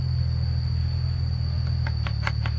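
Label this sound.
trowel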